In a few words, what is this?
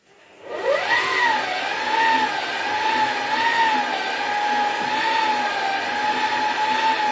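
stand mixer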